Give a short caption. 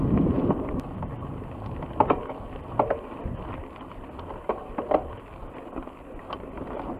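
Mountain bike riding over a grassy and dirt trail.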